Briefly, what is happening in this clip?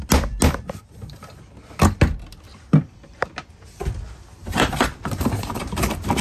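Handling noise of wiring and plastic fittings being worked behind a wooden boat dashboard panel: rapid knocks, taps and clicks in clusters with short pauses between.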